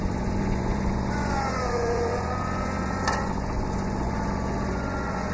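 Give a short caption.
Kubota B7100 tractor's three-cylinder diesel engine running steadily.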